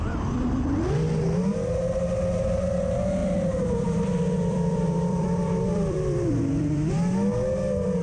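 FPV racing quadcopter's electric motors whining, the pitch dropping at the start, climbing about a second in and holding, then dipping and rising again near the end as the throttle is cut and pushed. A rush of wind on the onboard camera's microphone runs underneath.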